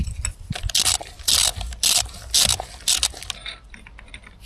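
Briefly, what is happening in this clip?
Metal tools and bolts clinking, clanking and rattling during hand work on a tractor's steel parts, in sharp knocks and rapid runs of strikes.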